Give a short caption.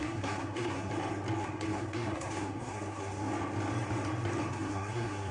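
Electric meat grinder's motor running with a steady hum while its auger crushes hard-candy lollipops, with repeated sharp cracking and clattering of the candy breaking up.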